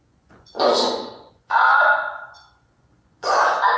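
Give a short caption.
A person's voice.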